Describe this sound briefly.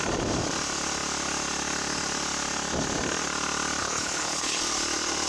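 Trail motorcycle engine running at low speed on a rough dirt track, its note rising and falling with the throttle, with a few short knocks and bursts of rushing noise.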